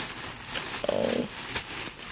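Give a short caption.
Thin plastic shopping bag crinkling and rustling quietly as a plush toy is worked out of it.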